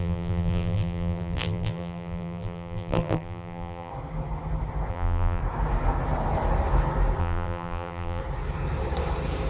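Diagonal cutters snipping the wire leads of ceramic power resistors: one sharp snip about one and a half seconds in and a quick double snip about a second and a half later, over a steady low rumble.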